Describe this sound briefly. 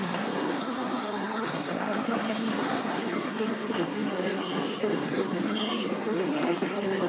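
A passenger train of ICF coaches rolls steadily past with a continuous rumble and clatter of wheels on rail.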